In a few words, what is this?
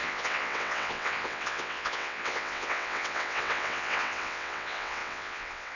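applause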